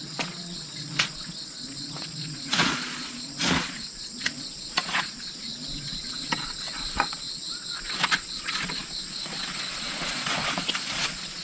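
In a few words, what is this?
insects and machete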